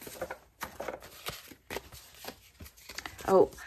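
Paper and card being handled by hand: scattered rustles and soft taps as paper pockets and envelopes are picked up and sorted.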